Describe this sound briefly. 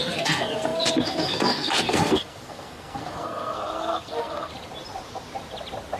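Caged hens clucking, mixed with sharp knocks and clatters.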